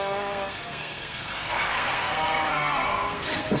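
Rally car engine revving hard as the car accelerates away, the engine note fading briefly and then climbing in pitch through the gears.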